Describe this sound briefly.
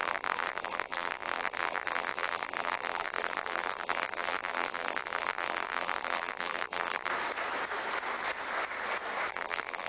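Sustained, steady applause from a theatre audience and from the costumed performers on stage, many hands clapping at once.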